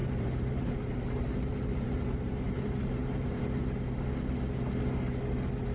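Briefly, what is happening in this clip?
Toyota truck's engine running steadily as it drives slowly over a gravel riverbed, heard from inside the cab.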